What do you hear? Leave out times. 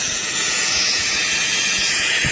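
Can of Great Stuff expanding spray foam discharging into a closed wall cavity.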